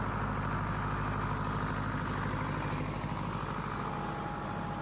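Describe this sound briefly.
Ford 861 tractor's four-cylinder diesel engine running steadily while pulling a loaded box grader, working without bogging.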